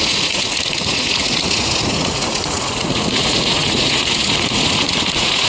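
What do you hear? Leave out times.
Wind buffeting a moving camera's microphone over the steady hiss of wheels rolling fast on asphalt.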